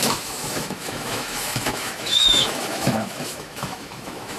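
Large cardboard box being handled and cut open with a box cutter: scattered scrapes and rustles of cardboard and tape, a short high squeak about halfway through, and a sharper scrape near the end.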